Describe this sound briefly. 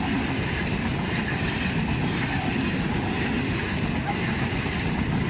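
An electric suburban EMU local train passing close by.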